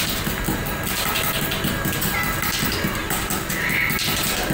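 Two fingertips patting a ball of rice-flour and jaggery anarsa dough flat on a plastic sheet: a long run of quick, light, soft taps.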